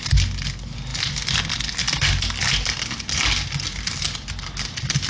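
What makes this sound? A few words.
foil wrapper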